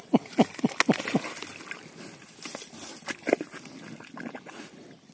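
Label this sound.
pig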